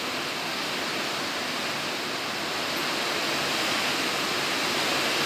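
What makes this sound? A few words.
hiss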